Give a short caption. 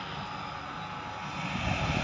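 Outdoor background noise with a passing motor vehicle.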